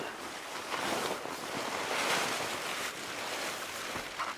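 Continuous rustling of nylon fabric, a stuff sack and a down jacket being handled and shifted, swelling and easing and loudest near the middle.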